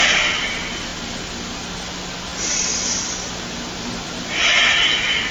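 A woman taking slow, deep breaths, faint. Three breaths are heard, at the start, about three seconds in and near the end, and the last is the loudest.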